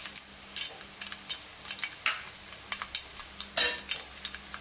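Mustard seeds starting to splutter in hot coconut oil in an uruli: a light sizzle with irregular sharp pops and crackles, one louder pop near the end. A steady low hum runs underneath.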